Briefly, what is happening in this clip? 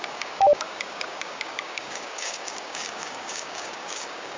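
Steady rush of a shallow river over stones.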